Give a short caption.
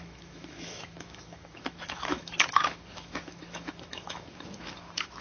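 Crispy deep-fried pork knuckle (crispy pata) skin crunching as it is bitten, chewed and broken apart by hand.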